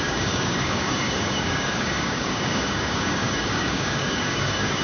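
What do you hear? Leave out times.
Steady machinery noise of a flooring painting line, with conveyors, motors and cooling fans running together. It is a constant rush of noise with several steady high whining tones on top.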